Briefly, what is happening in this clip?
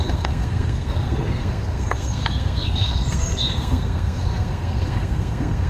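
Outdoor ambience: scattered short, high bird chirps over a steady low rumble.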